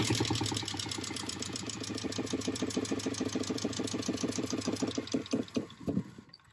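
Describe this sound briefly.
Small marine diesel engine running with a steady rapid beat.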